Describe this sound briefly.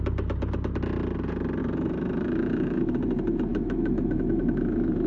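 Motorcycle engine running under load as it pulls a boat away across sand.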